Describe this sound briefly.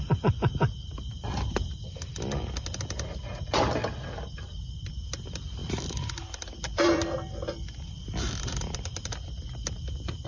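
Irregular sharp clicks and knocks, some in quick clusters.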